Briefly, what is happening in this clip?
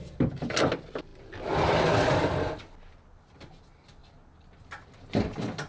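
Clunks and knocks of an aluminium checker-plate battery box being handled in the back of a ute.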